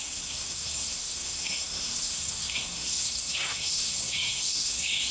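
Steady high-pitched drone of forest insects, with rhythmic crunching footsteps on a dry trail at a walking pace starting about halfway through and growing louder.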